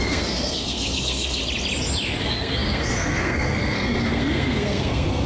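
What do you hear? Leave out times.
Several small birds chirping and trilling over a loud, steady noise bed.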